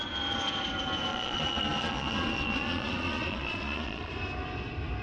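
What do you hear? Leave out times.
Airplane flying past.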